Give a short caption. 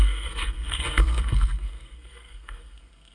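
Rumbling wind buffeting and rattling from a bike-mounted action camera as a mountain bike rides fast down a rough dirt trail, with constant small knocks from the bumps.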